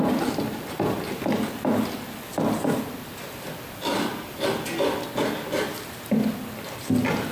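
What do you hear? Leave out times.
Putty knife mixing two-part epoxy fairing compound on a board: irregular knocks and scrapes as the blade strikes and drags across the board, about a dozen of them.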